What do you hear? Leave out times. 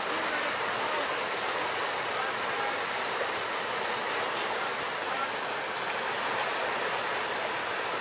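A mountain river in flood, its fast water rushing over a submerged low concrete bridge in a steady, unbroken rush. The river is swollen with runoff from a night of heavy rain upstream.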